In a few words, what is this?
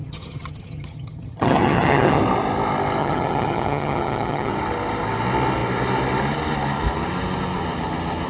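RC boat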